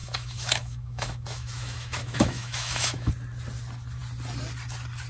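Paper and cardstock rustling and sliding as cards are pulled out of a journal pocket and handled, with a few soft taps, the loudest about two and three seconds in. A steady low hum runs underneath.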